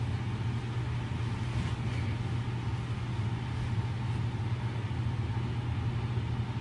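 Steady low hum under a faint even hiss, unchanging throughout.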